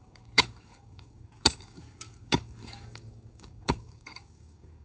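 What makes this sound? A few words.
hand tool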